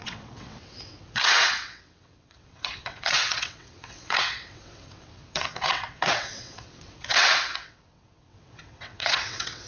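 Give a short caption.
Sharp plastic clacks and rattles of a LEGO-brick HK MP5 replica being reloaded by hand, its magazine and charging handle worked and the handle slapped down.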